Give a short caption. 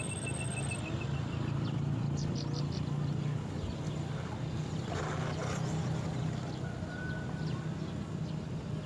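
Outdoor ambience: a steady low hum with faint, scattered bird chirps and short calls.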